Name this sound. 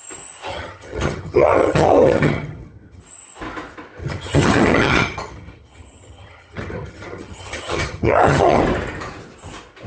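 punching bag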